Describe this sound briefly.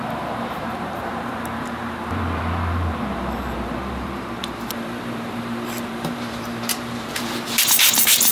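Hands and a small tool rubbing and scraping in oil-bonded Petrobond casting sand in a plywood mold box, faint and steady.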